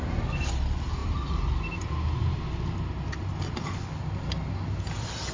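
Low, steady background rumble with a few faint clicks and rustles from handling the plastic OBD plug of a key-programming diagnostic cable at the car's port.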